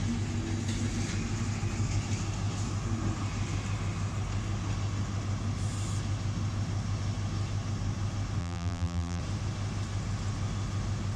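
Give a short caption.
Steady low hum of locomotives standing at the platforms of a large station, with background noise.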